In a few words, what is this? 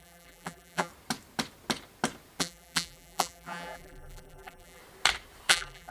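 pipe clip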